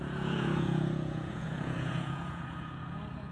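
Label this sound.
vehicle engine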